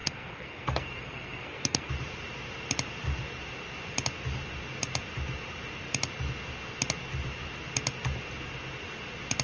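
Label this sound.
keyboard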